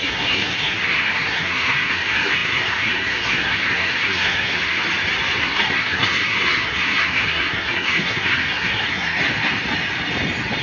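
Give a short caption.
Loaded freight train's hopper wagons rolling past at speed: a steady rush of steel wheels on rail with a dense clatter over the rail joints.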